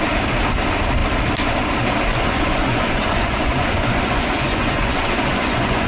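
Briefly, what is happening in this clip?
Wind buffeting the microphone in a low, uneven rumble, with light rustling and a few small clicks over it.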